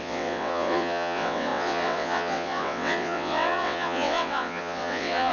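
Speech only: several people chatting, with voices overlapping.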